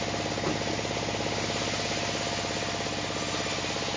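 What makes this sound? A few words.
band saw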